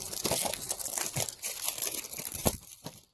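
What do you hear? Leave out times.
Plastic shrink-wrap on a Blu-ray case being picked at, torn and crinkled by hand.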